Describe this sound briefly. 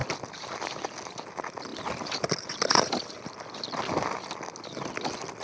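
Underwater crackling and scraping picked up through an action camera's waterproof housing as crabs clamber over the trap net and the camera, with a few sharp knocks.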